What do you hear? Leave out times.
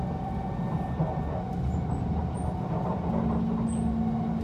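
Kawasaki C151 metro train running at speed, heard from inside the carriage.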